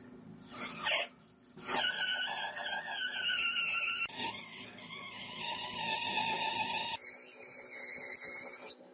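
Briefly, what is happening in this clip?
Steel squealing under a metal-cutting tool, high-pitched and ringing. A few short scraping bursts come first.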